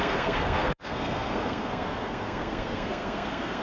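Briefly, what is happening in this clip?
Steady rush of whitewater rapids around a kayak, with water splashing over the bow.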